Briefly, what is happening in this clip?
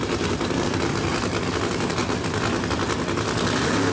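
Funny car drag-racing engines running loud at idle with a rapid popping rattle.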